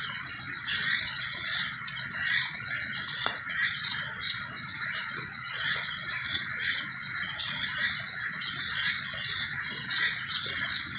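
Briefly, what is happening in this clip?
Insect chorus: a steady, high-pitched trill runs on under repeated pulsing chirps.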